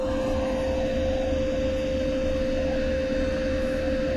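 Steady machine hum: one constant pitched tone over a low, unevenly throbbing rumble.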